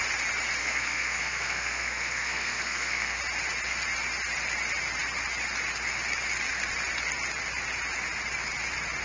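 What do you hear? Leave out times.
Steady rain falling on tree foliage, an even hiss with no breaks.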